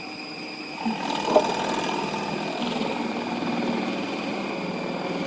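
Electric food processor running with a steady high whine while it shreds raw cabbage pushed down the feed tube. About a second and a half in the sound gets louder and rougher as the cabbage reaches the shredding blade, with one sharp click just before one and a half seconds in.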